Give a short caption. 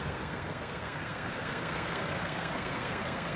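Large diesel truck engine idling steadily with an even low pulsing exhaust note, from a dekotora with a split exhaust manifold (mani-wari).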